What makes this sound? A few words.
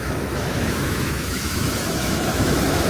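ocean waves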